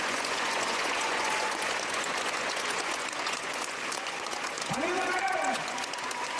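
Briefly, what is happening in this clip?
Concert audience applauding steadily.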